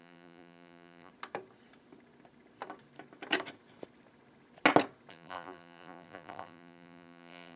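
A scattered run of sharp clacks and knocks of hard plastic figures striking, the loudest about four and a half seconds in.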